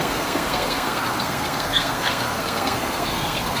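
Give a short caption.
Many short, high bird calls, scattered irregularly over a steady background rush of outdoor noise.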